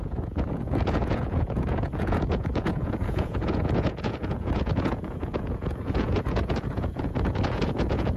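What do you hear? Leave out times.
Wind buffeting the microphone of a camera riding on a moving vehicle, a loud, steady rush over the low rumble of the vehicle on the road.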